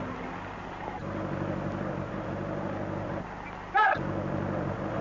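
Motor-truck engine running steadily on an old film soundtrack that carries almost nothing high, with one brief, loud, high-pitched call about four seconds in.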